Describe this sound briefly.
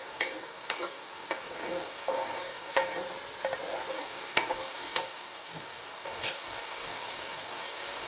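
Wooden spatula stirring and scraping through mutton frying in a pot, knocking against the pot over a steady sizzle. The meat's cooking water has mostly cooked off, so it is now frying in oil.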